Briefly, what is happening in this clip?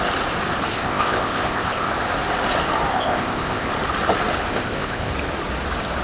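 River current rushing and rippling past an inflatable raft as it is paddled through a shallow riffle: a steady hiss of moving water.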